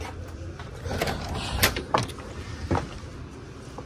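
Footsteps and a few short scuffs and knocks as someone climbs concrete steps onto a porch, over a steady low rumble of outdoor noise.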